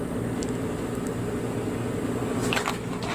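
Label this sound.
eating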